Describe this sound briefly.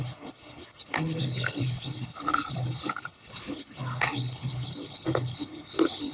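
Pieces of baked clay pot being bitten and chewed close to a microphone: sharp crunches, about eight of them spread through the stretch.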